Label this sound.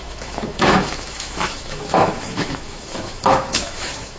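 knocks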